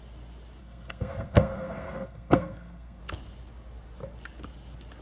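Handling of a camera being adjusted: about five sharp, irregularly spaced clicks and knocks, the two loudest about a second and a half and two and a half seconds in, over a steady low hum.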